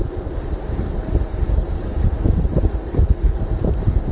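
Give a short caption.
Wind buffeting the microphone of a camera on a moving bicycle.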